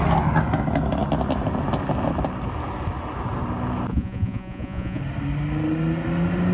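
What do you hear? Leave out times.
Performance car engines revving hard as cars pull away one after another, each engine note climbing and dropping back with the gear changes.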